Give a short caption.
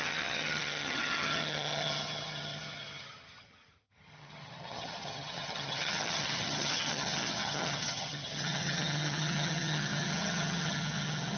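Rally cars driving flat out on a gravel stage, three separate runs, each engine revving hard with its pitch rising and falling through gear changes.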